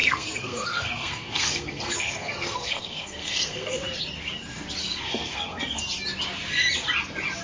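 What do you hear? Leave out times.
Many caged songbirds calling over one another: a busy tangle of chirps and squawks.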